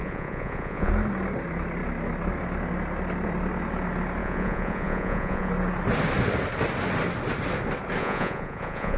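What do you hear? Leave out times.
Backhoe loader's diesel engine running steadily.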